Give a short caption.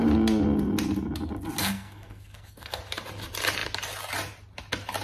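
Paper envelope being opened and the paper inside pulled out and unfolded: a run of short paper crackles and rustles.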